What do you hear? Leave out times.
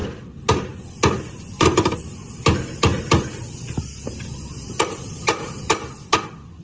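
Oxy-fuel cutting torch hissing steadily as it cuts through a steel truck chassis rail.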